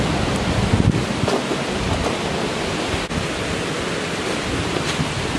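Steady rush of a rocky mountain stream's water, with a few faint knocks.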